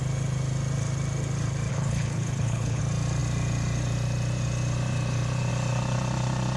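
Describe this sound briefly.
A motorcycle-powered tricycle's engine running steadily under way, heard from inside the sidecar as a loud, even low drone.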